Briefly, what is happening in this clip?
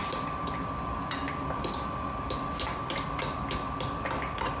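Metal spoon stirring wet banana bread batter in a ceramic bowl, knocking and scraping against the bowl in quick runs of light clinks. A faint steady high whine sits underneath.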